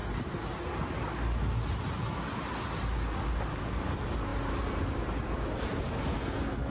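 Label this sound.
truck engine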